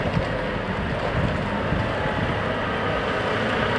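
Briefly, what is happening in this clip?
Road traffic moving slowly over a level crossing.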